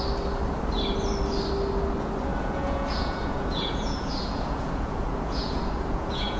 Offenbach am Main, Germany - Busy morning
Hessen, Deutschland, April 2013